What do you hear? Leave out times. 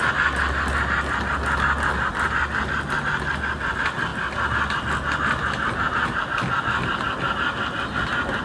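HO-scale model freight train, a Märklin steam locomotive hauling Trix Express wagons, running along the track.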